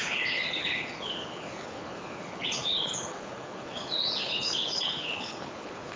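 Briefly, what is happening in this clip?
Several songbirds chirping and singing in quick, overlapping phrases of high notes, with short pauses between phrases.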